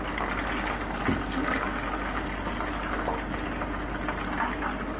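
Hot cooking oil bubbling and sizzling steadily in a frying pan after mince kebabs have been fried in it, with a few light clicks near the start as a wire skimmer lifts the kebabs out.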